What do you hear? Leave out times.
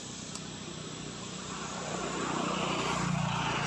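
A motor vehicle passing by.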